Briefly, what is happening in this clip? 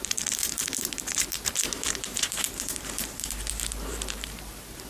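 Long acrylic nails scratching and picking through hair at the scalp, close to the microphone, with two layered tracks of the same action: a dense run of quick crackles and rustles.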